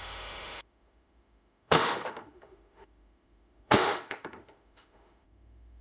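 Two sharp shots about two seconds apart from a Super Soaker HydroCannon dart blaster charged to high pressure by two 12-volt tire compressors. Each shot is followed by a short, fading clatter as the dart strikes the cardboard box target.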